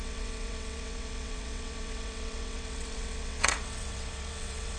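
Steady electrical mains hum, with a single sharp click about three and a half seconds in.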